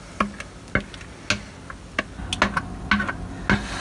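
A spoon knocking and scraping against a plastic mixing bowl as thick casserole batter is scraped out into a baking dish: a run of sharp, irregular clicks, about two a second.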